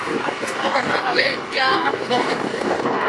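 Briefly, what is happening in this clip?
Motorcycle running along a rough dirt track, its engine and road noise mixed with wind on the microphone.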